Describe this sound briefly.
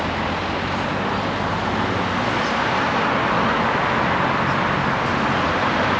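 Steady city traffic and road noise heard from a moving bicycle, an even rushing sound with no single event standing out.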